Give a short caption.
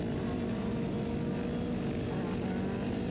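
Several motorcycle engines running at once, a steady drone of overlapping engine notes.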